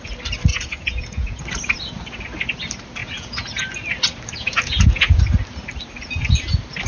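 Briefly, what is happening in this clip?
A mixed flock of songbirds at a seed patch, with cardinals and red-winged blackbirds among them, giving many short chirps and call notes scattered throughout. A few low thumps break in.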